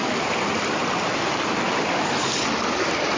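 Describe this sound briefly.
Shallow creek water running and trickling steadily over and between boulders.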